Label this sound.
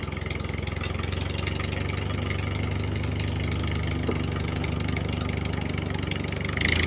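engine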